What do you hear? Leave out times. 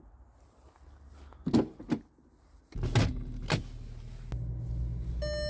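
VW Touareg door and tailgate noises: several hard thuds and clunks.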